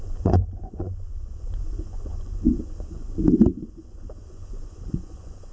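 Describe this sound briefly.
Rushing mountain-stream water heard underwater through a submerged camera: a loud, low, muffled rumble with scattered knocks and clicks.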